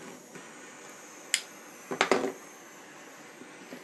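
Lighting a small butane hair torch with a lighter: one sharp click about one and a half seconds in, then a quick cluster of clicks and knocks just after two seconds as the torch and lighter are handled, with a faint steady hiss throughout.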